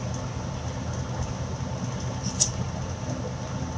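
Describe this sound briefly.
Light, scattered clicks and taps of small craft tools and plastic applicators against a board, about eight in all at irregular intervals, over a steady low room hum.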